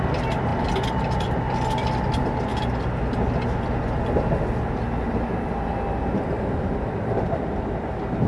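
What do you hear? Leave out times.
Keio 9000 series electric train running at speed, heard from inside a motor car: a steady rumble of wheels on rail with scattered clacks over rail joints.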